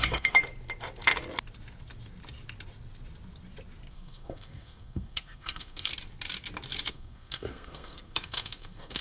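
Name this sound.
ratchet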